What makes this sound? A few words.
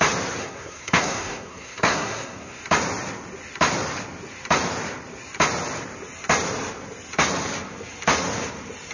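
pile driver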